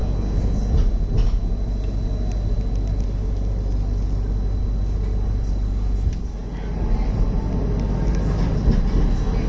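Edinburgh tram running on street track, heard from inside the passenger car: a steady low rumble from the running gear, with a brief dip in loudness about six and a half seconds in.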